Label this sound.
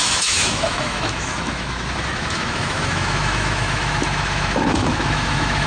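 rubbish truck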